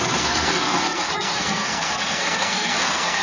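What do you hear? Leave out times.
Marx tinplate electric toy train running on three-rail tin track: steady motor whir and wheel rattle on the tin rails, swelling and fading as the train goes around the loop.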